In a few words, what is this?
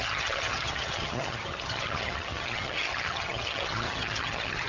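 waves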